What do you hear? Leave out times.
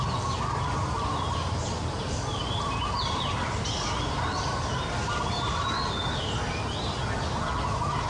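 Outdoor ambience of many short chirping bird calls and fowl-like clucking throughout, over a steady low rumble.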